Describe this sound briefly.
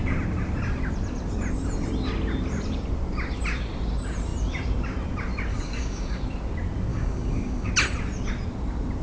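Wild birds calling outdoors: a dense, irregular run of short chirps and calls, some close together in quick series, over a steady low rumble of background noise.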